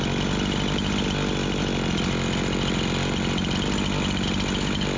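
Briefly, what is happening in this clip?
Husqvarna 350 two-stroke chainsaw engine running steadily on its newly fitted aftermarket Nikasil cylinder and piston, freshly started after the rebuild.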